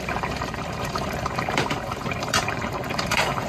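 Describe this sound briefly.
Turkey necks simmering in a thick gravy in a pan on high heat, bubbling steadily while a spatula stirs them.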